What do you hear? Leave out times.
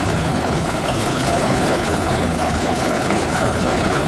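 Steady engine and road rumble of a moving road vehicle, heard from inside while it drives along a street.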